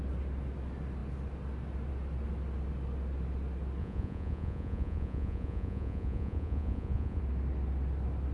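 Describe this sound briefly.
Airliner cabin noise in flight: a steady, loud low rumble that holds unchanged throughout.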